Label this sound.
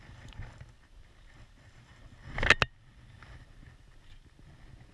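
fishing rod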